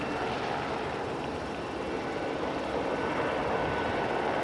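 Airbus A220-300's Pratt & Whitney PW1500G turbofan engines running steadily as the jet taxis: a constant rushing noise with a faint high whine.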